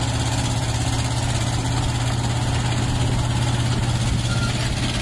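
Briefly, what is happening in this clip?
Tata Hitachi mini excavator's diesel engine running steadily as it digs, its low hum easing briefly a few times as the hydraulics are worked, with a couple of faint knocks.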